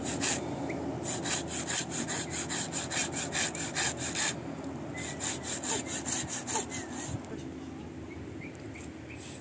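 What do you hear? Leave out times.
Hand saw cutting through a log in quick, regular back-and-forth strokes, with a couple of short pauses.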